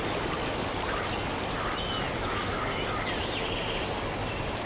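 Steady forest ambience, an even hiss of the natural surroundings, with a few faint, short bird chirps scattered through it.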